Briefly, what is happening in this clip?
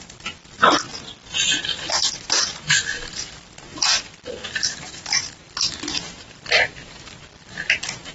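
A small blade digging into a dry, crosshatch-scored bar of soap, breaking off crumbly chunks: a series of short, crisp crunches and crackles, about a dozen, unevenly spaced.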